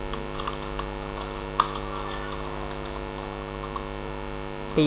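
Steady electrical mains hum on the recording, with a few faint computer keyboard clicks and one sharper click about two seconds in.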